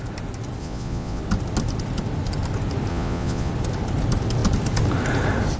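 Typing on a MacBook Pro laptop keyboard: irregular key clicks as a terminal command is entered, over a room hiss that slowly grows louder.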